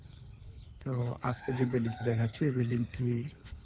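A rooster crowing in the background, starting about a second in and lasting about a second and a half, over a man's voice.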